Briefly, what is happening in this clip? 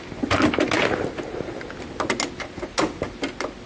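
Irregular light clicks, taps and short scrapes of hand handling at an LCD TV panel's source board and flex cables.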